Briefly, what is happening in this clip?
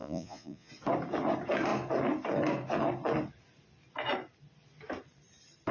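Wooden spatula scraping and stirring a thick, sticky paste around a non-stick wok in quick repeated strokes.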